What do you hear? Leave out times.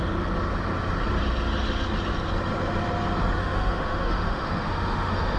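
Rental go-kart engine running at racing speed, heard onboard with wind rumbling on the camera's microphone; the engine's pitch rises and falls as the kart brakes and accelerates.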